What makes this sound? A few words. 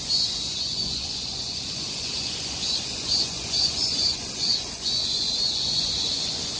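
insects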